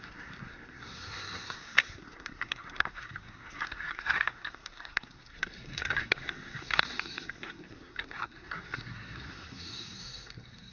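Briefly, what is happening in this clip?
Scuba regulator breathing underwater.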